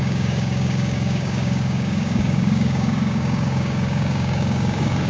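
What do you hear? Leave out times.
Small outboard motor on an inflatable boat running at a steady speed, an even low hum.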